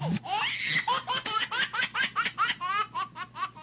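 High-pitched laughter in a quick run of short rising laughs, about five or six a second.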